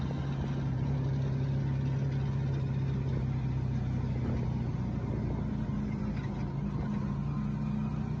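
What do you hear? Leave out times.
Motorcycle engine of a passenger tricycle running steadily, heard from inside the sidecar.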